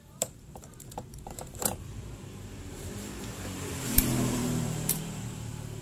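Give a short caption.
Scattered metal clicks and clinks of a spark plug wrench and spark plug being worked out of a Yamaha Mio Sporty scooter's cylinder head.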